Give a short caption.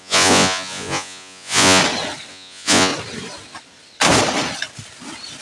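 A hand blade clearing brush and old banana plants.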